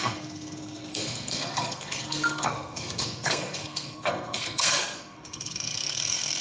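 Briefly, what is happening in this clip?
Irregular mechanical clicking and knocking of tools and parts during electric bike assembly, including ratchet-like clicks.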